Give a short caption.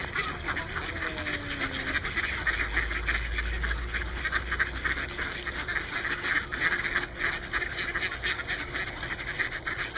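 A large flock of mallards quacking and chattering together in a continuous, overlapping chorus. The hungry ducks are crowding in and calling for food.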